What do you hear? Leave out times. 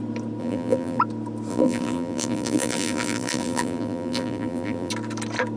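Scattered light clicks and taps of plastic paint bottles and a plastic measuring cup being handled on a padded table while white acrylic paint is poured. A steady low hum runs underneath.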